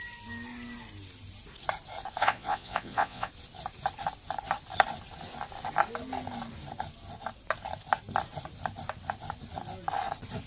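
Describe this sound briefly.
Spices and dried red chillies being ground by hand on a stone grinding slab: quick, rhythmic scraping strokes.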